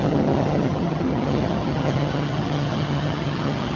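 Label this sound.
rumble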